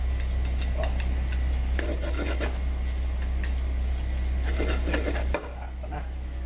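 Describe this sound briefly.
Loud steady low rumble of commercial kitchen equipment under light clicks and scrapes of chopsticks against a nonstick frying pan as a thin egg sheet is loosened.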